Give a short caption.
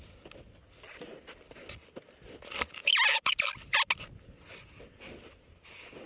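Skis sliding and scraping over slushy snow, with a steady rushing noise from the moving helmet camera.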